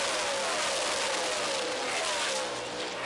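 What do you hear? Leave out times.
A pack of NASCAR Cup stock cars' V8 engines passing at full throttle one after another, each engine's pitch dropping as it goes by.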